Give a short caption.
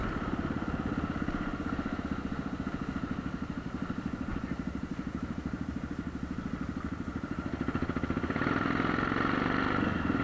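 Dirt bike engine running on the move, swelling and easing off several times as the throttle changes.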